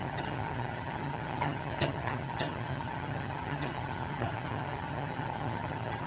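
Wooden spatula stirring a thick cream sauce in a stainless steel pan, giving scattered light clicks and taps against the pan, over a steady low hum.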